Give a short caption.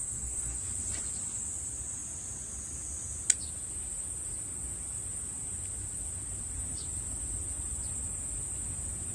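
Steady, high-pitched drone of summer insects.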